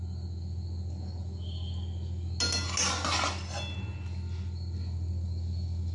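Flat metal spatula scraping and clinking against a metal kadai while stirring cooked chopped banana flower, potatoes and chickpeas, in a cluster of scrapes lasting about a second, starting about two and a half seconds in, over a steady low hum.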